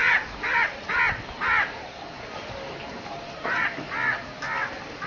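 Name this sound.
bird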